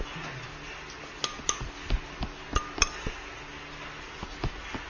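A clear cup clinks and knocks against a container of ground toasted glutinous rice as it is handled. There are two quick pairs of sharp clinks with a short ring, one pair about one and a half seconds in and one about three seconds in, with softer knocks between.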